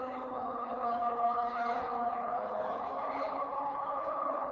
Sony PCM D-100, internal mics, part of the call for prayer, inside the courtyard of the huge mosque
20 December, ~13:00